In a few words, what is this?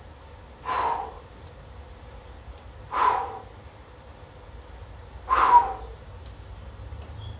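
breathing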